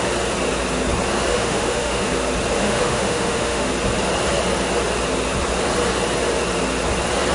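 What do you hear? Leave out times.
Concept2 SkiErg's air-resistance flywheel whirring steadily, the whoosh rising and falling with each pull of the handles.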